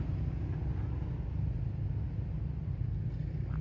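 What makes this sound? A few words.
engine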